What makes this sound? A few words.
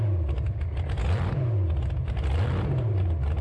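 car engine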